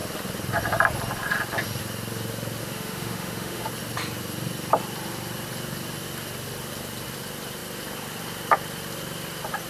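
A steady low motor hum, with a few sharp clicks of fishing tackle being handled in a wooden boat: two about halfway through and two more near the end.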